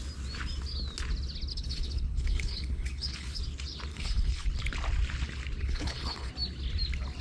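Birds chirping in short high calls, with a quick rattling trill about two seconds in, over a steady low rumble.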